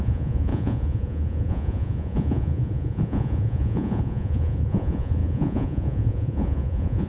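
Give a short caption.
Yoro Railway electric train running, heard from behind the driver's cab: a steady low rumble with scattered clacks of the wheels over rail joints.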